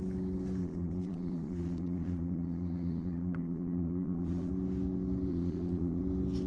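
Bow-mounted electric trolling motor humming steadily as it holds the boat, over a low rumble.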